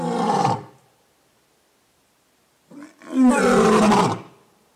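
Male lion roaring: a deep roar that dies away about a second in, then, after a pause of about two seconds, a short grunt and a louder roar lasting about a second.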